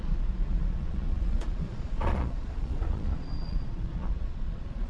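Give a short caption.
Iveco Crossway city bus running in traffic, heard from the front of the bus: a steady low engine and road rumble with tyres on wet road and scattered clicks and knocks.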